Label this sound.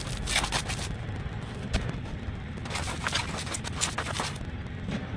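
shovel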